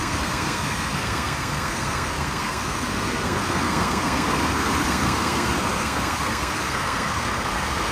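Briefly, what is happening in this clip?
WashTec SoftCare² Takt rollover car wash gantry running its program: a steady rushing noise with slow swells in level.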